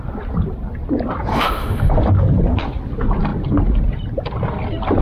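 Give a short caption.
Water slapping against a kayak hull, with irregular small knocks and clicks as a popper lure is cast and worked back.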